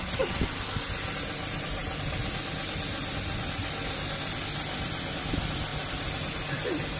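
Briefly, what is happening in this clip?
A motor running steadily at idle: an even, low rumble with a faint hum.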